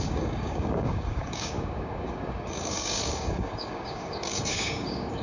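Kawasaki M8 electric multiple unit standing with a pantograph up and its power on: a steady low rumble from its onboard equipment, broken by about four short hisses.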